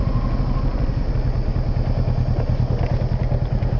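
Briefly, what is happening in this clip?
Kawasaki Versys 650's parallel-twin engine running steadily at low speed, heard close up from the rider's position.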